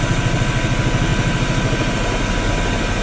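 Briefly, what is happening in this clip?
News helicopter's rotor and turbine engine running: a steady drone with a fast, even beat and a faint high whine.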